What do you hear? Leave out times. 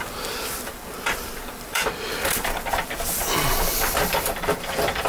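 A screwdriver working screws out of the plastic bottom case of a Tandy Color Computer 3.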